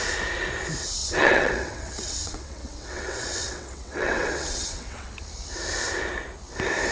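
A hiker's breathing close to the microphone while walking a trail, a soft, even rhythm of about one breath a second.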